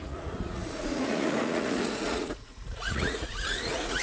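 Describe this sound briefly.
Radio-controlled monster truck driving fast on asphalt.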